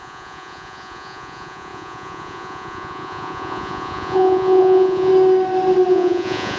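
WAP-4 electric locomotive of an express train approaching at about 110 km/h, its rumble growing, then sounding its horn in one long, loud blast of about two seconds that sags in pitch at its end. Near the end the rush of the train passing close by begins.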